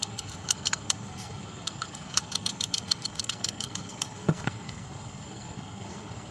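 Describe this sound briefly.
Small metal clicks and clinks as screws and the bearing bracket of a stand fan motor are handled and fitted into its aluminium housing, scattered irregularly over a steady low background hum.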